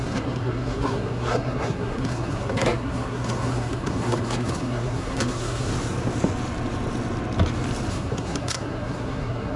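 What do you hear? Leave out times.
Steady machine hum of restaurant counter equipment, with a low drone and a few fixed tones, broken by occasional knocks and clatters of handling at a sandwich counter.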